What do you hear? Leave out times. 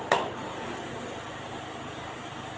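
Hard plastic instrument carrying case being shut.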